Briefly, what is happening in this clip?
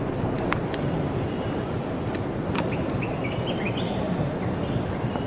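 Outdoor ambience: a steady high-pitched insect drone over a low rushing background.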